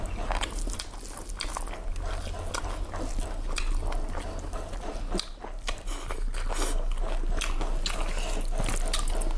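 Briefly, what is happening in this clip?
Eating sounds from two people chewing and biting mouthfuls of beef curry and rice eaten by hand, with many sharp wet mouth clicks throughout.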